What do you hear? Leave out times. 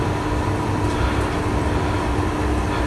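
Passenger elevator car travelling upward at speed.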